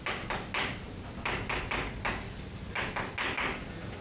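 Chalk tapping and scraping on a chalkboard while writing: a dozen or so short, sharp taps in small clusters.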